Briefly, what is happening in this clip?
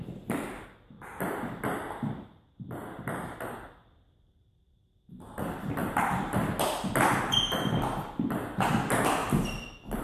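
Table tennis rally: the ball clicking off bats and table in a quick run of hits, ringing in a large gym hall.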